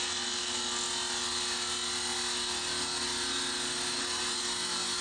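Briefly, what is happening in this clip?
Hanging flex-shaft rotary tool running steadily, its drill bit grinding into a pebble in a dish of water.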